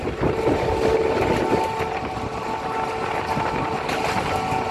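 Passenger train running along the track, heard from an open coach window: a steady rumble and rattle of the wheels on the rails with a faint steady hum.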